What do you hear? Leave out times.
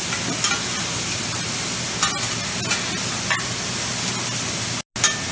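Food sizzling on a large flat-top steel griddle, with metal spatulas clicking and scraping against the steel now and then and a steady low hum underneath.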